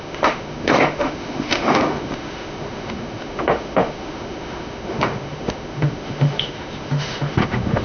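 A monkey's hands working a toy hatching egg in a metal pot of water. There are scattered light knocks and taps of the egg against the pot, and small water sounds as it is pushed around and then lifted out.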